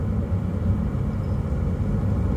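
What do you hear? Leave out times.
Car driving at a steady speed: a steady low rumble of tyre and engine noise.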